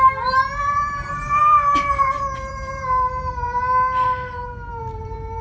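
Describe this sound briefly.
Siamese cat's long, drawn-out yowl, a growling threat call at a stray cat.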